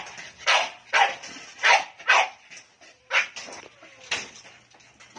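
A dog barking in about seven short, sharp barks at uneven intervals, dying away near the end.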